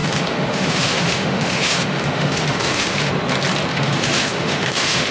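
Clear plastic vacuum-pack bags crinkling and rustling irregularly as sliced pork is packed into them by hand.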